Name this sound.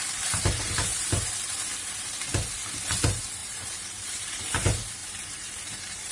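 frying food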